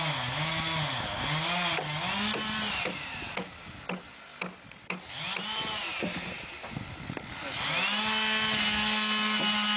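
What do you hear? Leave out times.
Chainsaw ripping lengthwise through a red oak log along a ladder guide. The engine's pitch rises and falls over and over as it works under load.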